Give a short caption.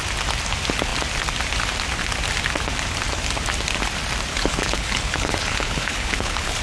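Gentle steady rain falling, an even hiss scattered with many close, sharp drops striking surfaces, over a low steady rumble.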